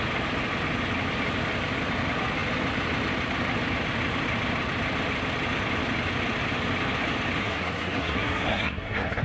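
Heavy diesel engine idling steadily and evenly, breaking off abruptly shortly before the end.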